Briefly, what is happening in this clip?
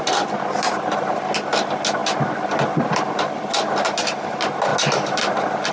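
Jigsaw puzzle pieces clicking and tapping on a tabletop as a hand picks them out of a pile and sets them down: many quiet, irregular small clicks.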